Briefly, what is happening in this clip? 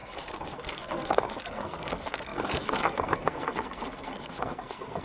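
Mountain bike ridden fast over paving, with tyre noise and a constant rattling and clattering of the bike and its handlebar map board.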